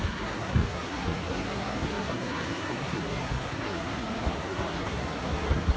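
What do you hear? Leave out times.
Ocean surf breaking on a sandy beach: a steady rush of waves, with short irregular low gusts of wind on the microphone.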